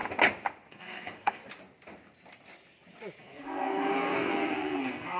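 Cattle hooves knocking on a wooden loading ramp and truck bed as a cow climbs aboard. This is followed by a cow mooing: one long call about two-thirds of the way in, and a second starting near the end.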